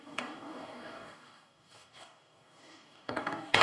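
Pencil drawing a light line along a steel combination-square blade on plywood, a faint scratching in the first second or so. Near the end, a louder knock and clatter of a metal square being handled and set down on the plywood.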